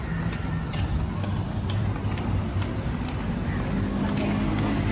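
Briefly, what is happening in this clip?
An engine running steadily.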